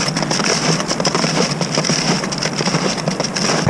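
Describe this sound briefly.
Snowshoes crunching step after step on packed snow, a dense crackle of small clicks.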